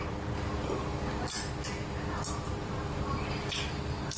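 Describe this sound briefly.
Chewing banana-peanut candy wrapped in crisp rice paper: sharp crunches of the rice paper, about ten of them at uneven intervals, over a faint steady hum.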